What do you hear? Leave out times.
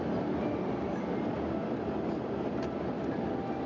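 Airliner cabin noise in cruise: a steady, loud rumble and rush of engine and air noise inside the cabin.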